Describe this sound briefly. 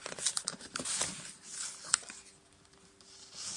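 A5 copy paper being folded by hand as a paper airplane's wings are folded out and creased. The sound is uneven rustling and crinkling, with short sharp clicks as the folds are pressed flat.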